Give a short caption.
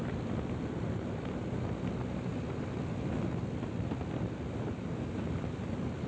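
Heavy wind rushing over the microphone of a motorcycle ridden at highway speed, with the bike's engine and road noise running steadily underneath.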